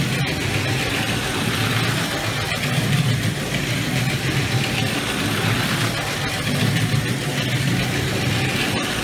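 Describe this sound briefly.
LEGO Power Functions cargo train (set 60052), running on six Eneloop Pro NiMH AAA batteries: a steady whir of the train motor with wheels rumbling over plastic track.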